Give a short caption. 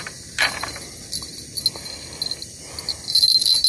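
Small bite-alarm bell on a fishing rod jingling in several short bursts as the rod is handled, over a steady high insect drone.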